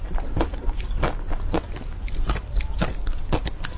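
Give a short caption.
Close-miked biting and chewing of a chocolate-coated mung bean ice cream bar: the thin chocolate shell cracks and crunches in many sharp, irregular crackles between the bites.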